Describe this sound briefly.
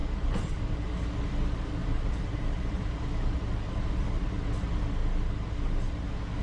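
Cab of a P865 light rail car running along the track.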